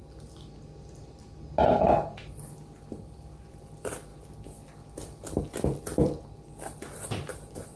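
A wire whisk clinking and scraping against a stainless steel mixing bowl as carrot purée is stirred into flour, in a run of scattered clicks over the second half. About one and a half seconds in there is one loud clatter of knocks, the loudest thing heard.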